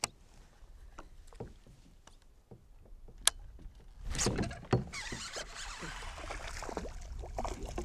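Small clicks and knocks of handling on a fishing kayak, one of them sharp about three and a half seconds in. After about four seconds a louder, continuous rushing noise with irregular peaks takes over.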